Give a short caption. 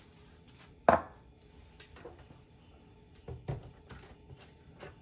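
A few sharp knocks.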